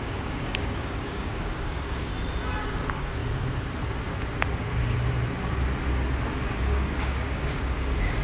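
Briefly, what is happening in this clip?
Cricket chirping.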